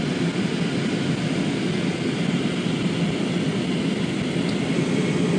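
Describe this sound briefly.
Steady cabin noise inside an Airbus A320 airliner on approach: an even low rumble of jet engines and airflow over the fuselage, with a few faint clicks.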